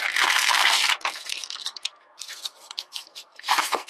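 Clear plastic packaging bag crinkling and tearing as a phone case is pulled out of it, dense for the first second or so, then a few sharp clicks and taps near the end as the case is handled.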